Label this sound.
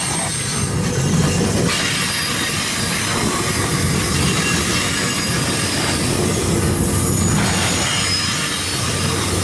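passenger train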